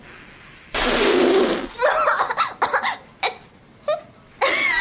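An anime schoolgirl's voice choking on a drink taken through a straw. About a second in comes a sudden sputter of breath lasting about a second, then a string of coughs and choked, gasping vocal noises.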